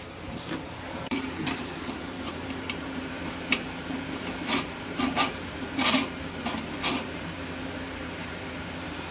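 A steel nerf-bar mounting bracket and its bolt being held and angled by hand to line up with the mounting holes: irregular metal scraping and rubbing with scattered sharp clicks.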